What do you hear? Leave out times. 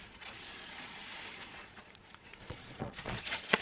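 Plastic packaging bag crinkling and rustling as a laptop stand is pulled out of it, broken by sharp clicks and knocks of handling.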